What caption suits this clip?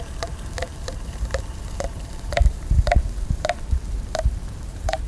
Sound effects > Objects / House appliances
Nespresso Machine Making Coffee and Coffee Drops
The sound of an espresso coffee machine making coffee in the morning. At the end, there is also the sound of the coffee drops into the cup. Recorded with a zoom h1 essential.
bar, coffee, drops, espresso, italian, italy, machine, nespresso